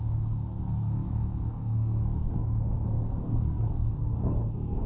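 ATV engine idling steadily, a low even hum.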